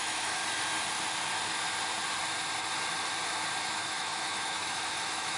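Handheld hair dryer running steadily on hot air, a loud, even rush of air with a faint steady whine.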